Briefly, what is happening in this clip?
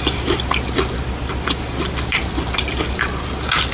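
A person chewing a crunchy, dry breadstick close to the microphone: a steady run of small crunches.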